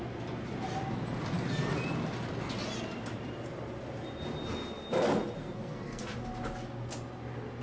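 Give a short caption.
Schindler elevator doors sliding open.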